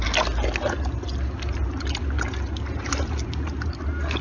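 Shallow water splashing and trickling as hands grope in the water for fish, with scattered small clicks and splashes, the largest about half a second in.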